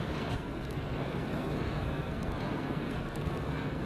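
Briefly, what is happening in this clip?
Steady blizzard wind rushing across the microphone, with a low steady hum beneath it.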